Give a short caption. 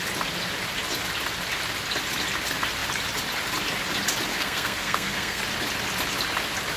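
Steady rain falling: an even hiss with many small drop ticks throughout.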